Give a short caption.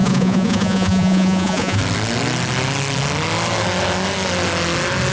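Several front-wheel-drive compact demolition derby cars' engines revving hard, their pitch climbing and dropping over and over as the cars shove against one another in the dirt.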